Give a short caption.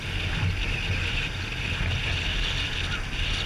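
Wind rushing over the microphone of a camera mounted on a moving Yamaha Sniper motorcycle, with the steady drone of its engine and the road beneath.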